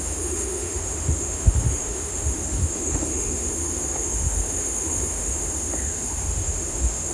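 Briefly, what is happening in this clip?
Steady high-pitched insect chorus running without a break.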